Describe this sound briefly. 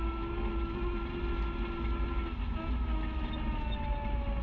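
Side-by-side UTV engine running under steady throttle, heard from the vehicle's hood.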